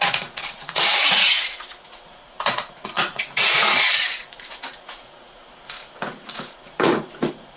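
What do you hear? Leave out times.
Hands handling the plastic body of an Asus K53S laptop on a wooden desk: scattered light clicks and knocks of plastic.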